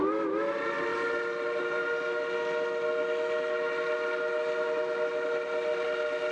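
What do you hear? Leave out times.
Shay geared steam locomotive's chime whistle blown in one very long, loud chord, several tones sounding together.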